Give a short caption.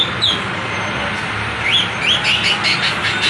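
Lutino cockatiels chirping.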